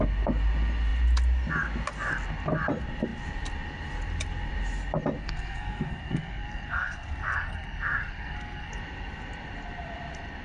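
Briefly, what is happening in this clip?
Crows cawing in short runs of three, several times over.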